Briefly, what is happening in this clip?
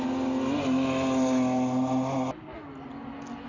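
Rally car engine accelerating hard while still out of sight, getting closer.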